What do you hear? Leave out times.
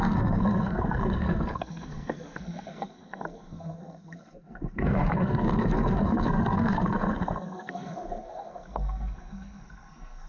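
Scuba diver breathing underwater through an open-circuit regulator.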